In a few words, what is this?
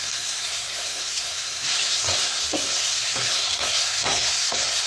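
frying onions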